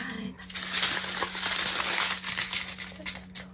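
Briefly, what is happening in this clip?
Clear plastic packaging crinkling and rustling as a strip of small sealed bags of diamond painting drills is handled and shifted.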